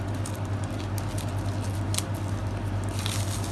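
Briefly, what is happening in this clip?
Plastic shrink-wrap crinkling and crackling in sharp bursts as it is peeled off a phone box by hand.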